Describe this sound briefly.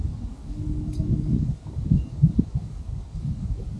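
Wind buffeting the microphone: an uneven low rumble that swells and dips throughout.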